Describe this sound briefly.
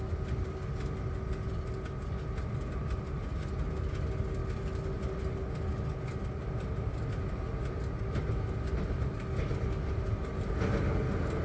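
Cab noise of a ChS4 electric locomotive.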